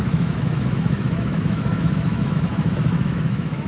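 Go-kart engines running on the track, a steady low drone without changes in pitch.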